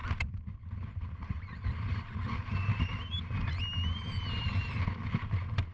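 Plastic sled sliding fast over snow, a steady scraping rumble with a couple of sharp knocks from bumps, heard from a camera riding on the sled. A young child lets out a long high squeal of delight, rising then falling, for about two seconds past the middle.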